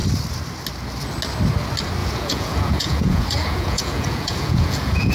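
Small hand hoe chopping into red soil around a mango seedling: sharp ticks about twice a second, with dull low thuds of earth in between.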